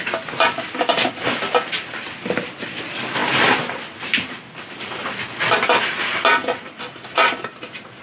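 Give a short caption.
Irregular light knocks, clinks and rustles of baked litti being broken open, dipped into a small steel bowl of ghee and set down on a plastic plate.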